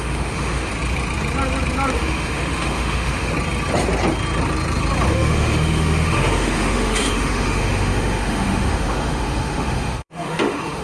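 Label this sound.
diesel engine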